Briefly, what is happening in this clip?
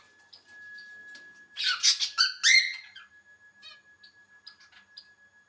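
African grey parrot calling: a run of squawks, chirps and whistles, some gliding up and down in pitch.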